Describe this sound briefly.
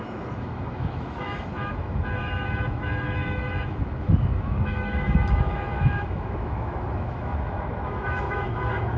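Vehicle horns from a line of passing cars and trucks honking over and over, several at different pitches sounding together in short and long blasts, over the steady rumble of road traffic.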